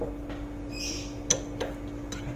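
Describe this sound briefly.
Steel spanner clinking and clanking on the metal gearbox and drain bolt of a spice-mixing machine, several separate sharp strikes with short ringing.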